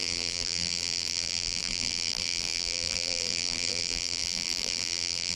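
Insect chorus droning steadily at a high pitch, without a break.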